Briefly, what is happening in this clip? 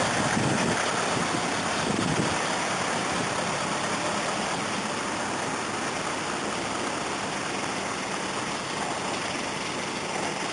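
Steady engine and road noise inside a kei car's cabin as it sits and creeps along in a traffic jam.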